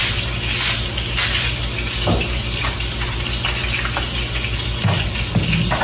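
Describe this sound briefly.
Salt being dispensed over ground turkey in a frying pan.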